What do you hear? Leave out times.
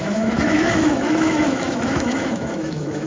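Electric motor and gearbox of an SCX10 II 1/10-scale RC crawler whining, the pitch rising and falling with the throttle as it crawls over rock, with scattered clicks of tyres and chassis on stones.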